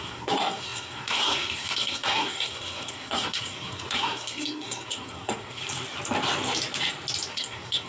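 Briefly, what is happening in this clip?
Tel pitha deep-frying in hot oil in an aluminium karahi: steady sizzling and crackling, with irregular clinks and scrapes of a metal spatula against the pan.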